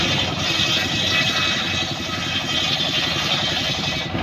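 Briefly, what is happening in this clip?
Engine-driven circular sawmill ripping a mahogany log.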